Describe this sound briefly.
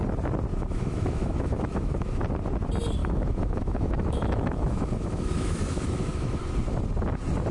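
Wind buffeting the microphone on a moving motorbike, over the steady running of the bike and road traffic.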